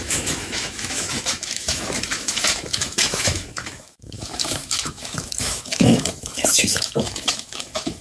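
Close rustling and scuffling as a Shar-Pei puppy scrambles about and is handled on a person's lap, fur and clothing rubbing near the microphone, with a soft thump about six seconds in. The sound cuts out briefly about four seconds in.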